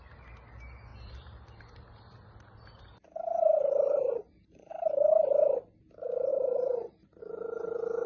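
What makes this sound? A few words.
cat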